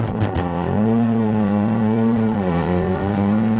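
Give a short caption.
A car engine launching off the line and accelerating hard through the gears on a drag run.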